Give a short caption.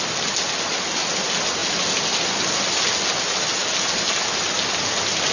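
Steady rain, an even hiss with scattered sharper drop taps.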